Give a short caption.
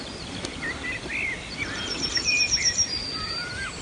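Morning chorus of songbirds chirping and trilling.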